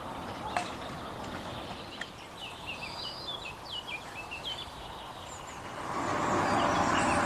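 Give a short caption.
Wild birds chirping and singing in the trees, a scatter of short high calls.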